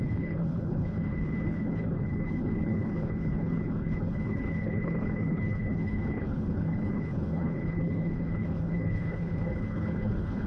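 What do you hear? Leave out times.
Helicopter engine and rotor running steadily as it sets down and sits on the helipad.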